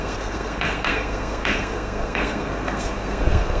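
Chalk writing on a chalkboard: about five short, sharp taps and scratches of the chalk, spaced unevenly.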